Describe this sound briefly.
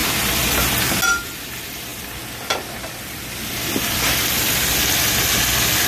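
Shrimp sizzling in a frying pan while being stirred with a spoon, a steady frying hiss.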